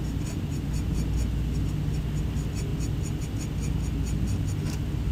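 Small flat brush stroking and dabbing glaze onto the edge of a ceramic palette: faint, quick scratchy strokes, several a second, then a single louder tap about four and a half seconds in.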